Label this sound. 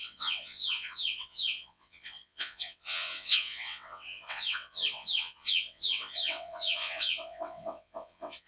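bird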